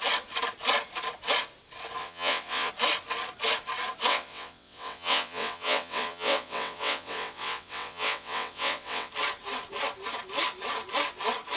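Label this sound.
hand saw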